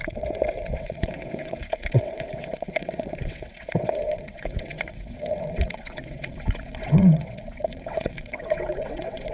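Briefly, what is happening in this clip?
Water heard through an underwater camera: muffled sloshing and bubbling with a faint steady hum, many sharp clicks, and a few low thumps.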